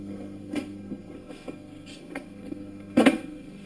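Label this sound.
plastic panel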